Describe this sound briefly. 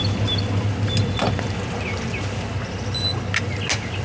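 A boat's engine running steadily at idle speed, a low even hum.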